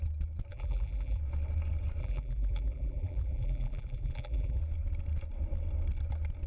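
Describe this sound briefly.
Bicycle rolling along a dirt forest trail, heard from a camera mounted on its handlebars: a steady, loud low rumble of wind and tyre noise, with small rattles from the bike over the bumps and a faint steady whine.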